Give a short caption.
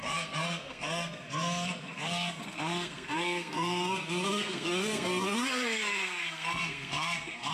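Losi MTXL RC monster truck's small two-stroke petrol engine, buzzing steadily at low throttle between repeated short bursts of revving that rise and fall in pitch, with a few longer, bigger revs as the truck is driven hard.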